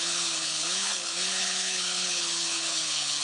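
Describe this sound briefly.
Stihl two-stroke chainsaw cutting into a small tree trunk, its engine speed repeatedly dropping under load in the cut and climbing back again.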